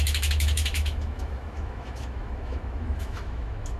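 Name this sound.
ratchet wrench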